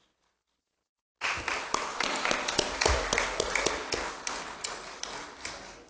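A small audience clapping, starting about a second in with many separate sharp claps, then thinning out and fading away.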